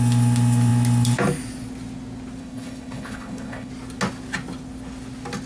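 Desoldering gun's vacuum pump humming for about a second and a half as it sucks molten solder from a capacitor lead on the circuit board, then cutting off with a click. A few light clicks and taps follow.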